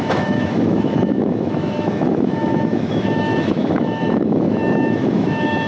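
JR 683 series 8000-number electric express standing at the platform, its onboard equipment running with a steady hum. Short high tones sound on and off over it.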